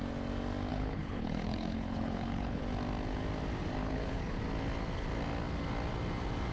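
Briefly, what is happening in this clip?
Motorcycle engine pulling hard under acceleration.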